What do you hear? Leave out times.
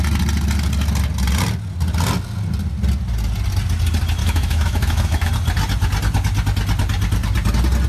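A 383 V8 in a 1987 Chevrolet Monte Carlo SS running loud and being revved.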